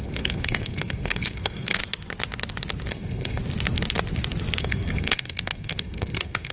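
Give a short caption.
Wood campfire burning, crackling with frequent sharp, irregular snaps and pops.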